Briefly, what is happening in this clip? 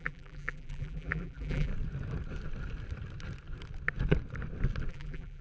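Atomic skis sliding and turning through deep snow, heard on a camera worn by the skier: a continuous hiss with a low rumble, many small sharp clicks and knocks, and heavier surges with the turns.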